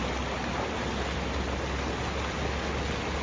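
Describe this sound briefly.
Water rushing steadily over a low weir and churning in the shallow stream below, with a couple of brief louder splashes.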